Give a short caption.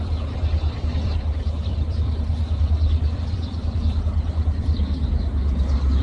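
Diesel locomotive hauling a passenger train as it approaches.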